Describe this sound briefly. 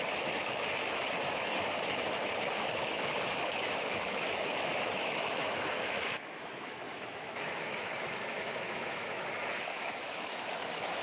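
A swollen stream in flood rushes over a low concrete weir: a loud, steady noise of pouring water.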